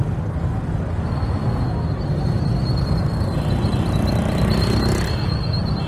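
Road traffic noise: a steady low rumble, with a thin high-pitched squeal that starts about a second in and stops just before the end.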